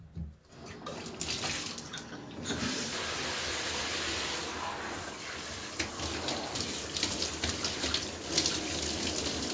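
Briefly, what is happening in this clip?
Shower running: water spraying from a wall-mounted shower head onto a person and the tiled stall.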